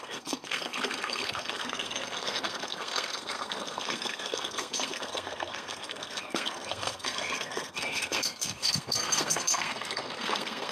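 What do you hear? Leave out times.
Garden hose spray nozzle running.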